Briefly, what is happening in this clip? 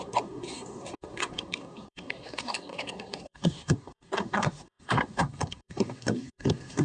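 Hands handling clear plastic containers and packaged food: a run of separate sharp clicks, taps and clacks as caps are fitted onto plastic bottles and items are set into a clear plastic fridge bin.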